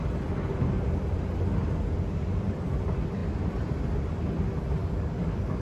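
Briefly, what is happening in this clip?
Westinghouse escalator running, heard from on the moving steps: a steady low rumble with a constant hum.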